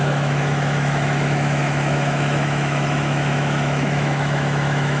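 Honda EU2000i inverter generator's single-cylinder four-stroke engine running steadily on propane through a GenConneX conversion kit. Eco mode is switched off, so it holds its normal-mode speed.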